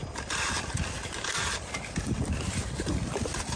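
A few sharp clicks from a handheld vine-tying tool, about a second apart, as grape canes are tied to the trellis wire, over low rumble and handling noise.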